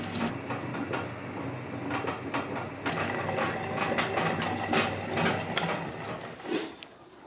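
Table-top stone wet grinder running, its stainless steel drum turning green gram batter against the grinding stones. A steady motor hum carries irregular clicking and rattling from the stones. It fades down about six and a half seconds in.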